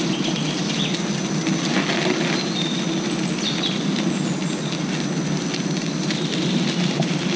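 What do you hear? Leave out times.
Kingsong KS14 electric unicycle rolling along a dirt path: a steady low rolling noise from the tyre, with scattered small ticks and crackles.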